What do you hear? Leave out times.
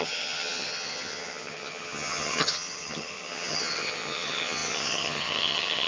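Pillar drill motor running with a cutter milling a Woodruff key slot in steel.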